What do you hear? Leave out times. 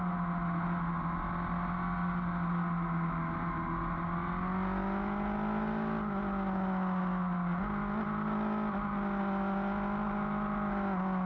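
Motorcycle engine running on the road, heard from on board. Its pitch rises and falls with the throttle and steps abruptly a few times.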